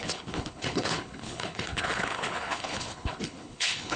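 Handling noise at a workbench: a length of rubber window glazing strip is pulled off its coil and dragged over the wooden tabletop, with uneven rustling and a few sharp clicks and knocks.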